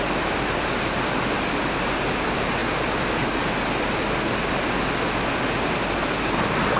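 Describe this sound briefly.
A small mountain creek cascading over boulders.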